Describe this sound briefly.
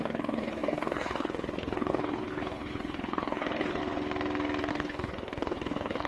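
Helicopter approaching and hovering overhead.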